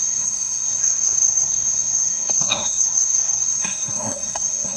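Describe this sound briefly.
Loud, steady, high-pitched drone of insects.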